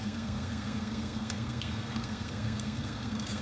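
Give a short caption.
Seafood sauce simmering in a stainless steel frying pan while a spatula stirs it: soft wet squishing and bubbling with a few light clicks, over a steady low hum.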